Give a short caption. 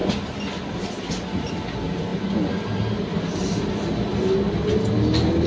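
Cabin noise of a Trolza-5275.07 Optima trolleybus under way: steady low rumble with scattered rattles and clicks.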